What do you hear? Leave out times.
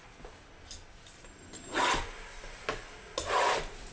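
Small cardboard trading-card boxes being handled: a series of short rubs and scrapes as they are picked up, slid and set down on a mat.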